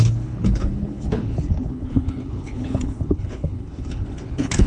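Scattered light clicks and knocks of hands working on a truck's cab, over a low background hum; the sharpest knock comes near the end.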